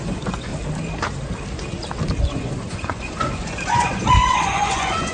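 A rooster crows once, a single long call of about a second and a half in the second half that rises, holds and then falls away, with a few soft knocks around it.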